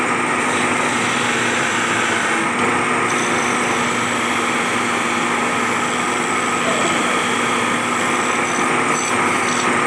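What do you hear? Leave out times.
Belt-driven wood lathe running steadily with a constant hum, spinning a wooden cot-leg blank.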